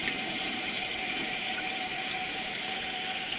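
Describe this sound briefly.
Tap water running in a steady stream into a sink basin: an even, unbroken rush with a faint steady whine under it.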